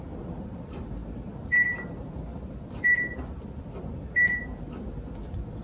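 Three short high beeps about 1.3 seconds apart, each starting with a click, as buttons on a Panasonic room air conditioner's remote are pressed and the unit acknowledges each command. The presses step the air conditioner's mode from cooling to dehumidify.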